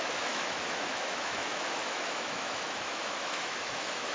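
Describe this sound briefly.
Boeing 777-212 jet airliner on final approach, its engines a steady distant rushing roar.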